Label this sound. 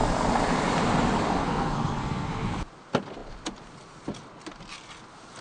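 car door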